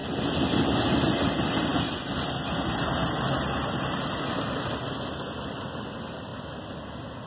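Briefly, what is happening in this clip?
Intermodal freight train's wheels rolling on the rails as its trailer-carrying flatcars pass.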